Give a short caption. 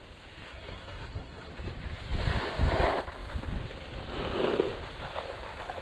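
Wind buffeting the microphone over the hiss of skis sliding on snow.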